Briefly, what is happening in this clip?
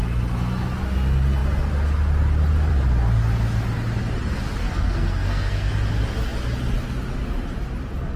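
City road traffic passing, a steady noise of cars.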